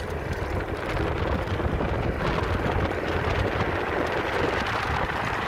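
Wind buffeting the microphone of an electric scooter riding along a paved path, a rough, unsteady rumble with tyre and road noise beneath it.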